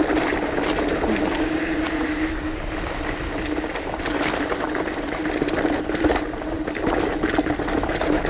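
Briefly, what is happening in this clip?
Full-suspension mountain bike (Polygon Siskiu T8) rolling fast downhill on a dirt and leaf-covered trail: knobby 29-inch Maxxis Dissector tyres running over the dirt, under a steady hum, with frequent clacks and rattles from the bike over bumps.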